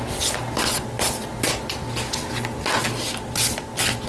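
A deck of tarot cards being shuffled by hand: soft brushing and sliding of the cards, with a few sharp card snaps, the loudest about three seconds in.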